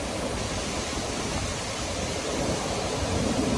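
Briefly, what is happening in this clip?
Steady rushing noise of wind and moving river water below a dam, with an unsteady low rumble.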